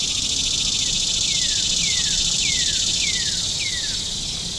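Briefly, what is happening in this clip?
Outdoor ambience of an insect chorus.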